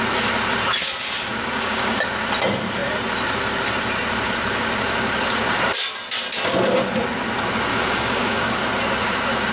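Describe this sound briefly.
Freightliner Condor front-loader garbage truck's diesel engine idling steadily, with several sharp clanks and knocks from trash cans being handled and emptied into the Curotto-Can carry can on its forks.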